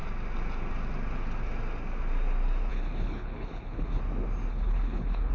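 Lorry's diesel engine heard from inside the cab as the truck pulls away slowly from a standstill, a steady low rumble that swells a couple of seconds in. A brief high chirp near the end.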